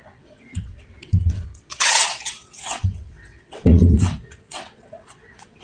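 Close-up eating: a crisp papad bitten and crunched, with a loud crunch about two seconds in and smaller crackles after, between dull chewing sounds from a mouthful of rice and dal.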